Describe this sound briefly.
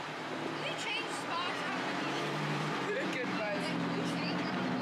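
Tank engine running steadily as the tank drives, with scattered clanks.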